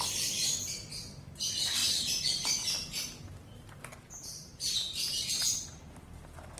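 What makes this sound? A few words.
lovebird chick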